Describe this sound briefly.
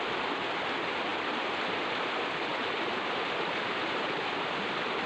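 Shallow river running over stones and gravel: a steady rush of flowing water.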